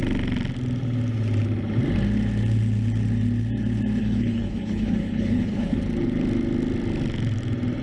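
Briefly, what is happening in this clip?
Mercury 150 outboard motor driving a bass boat at speed, with rushing water and wind underneath.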